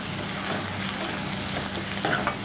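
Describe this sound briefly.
Onions, green chillies and curry leaves sizzling in oil in an aluminium kadai while a steel spoon stirs in ginger-garlic paste and turmeric, the spoon clinking and scraping against the pan.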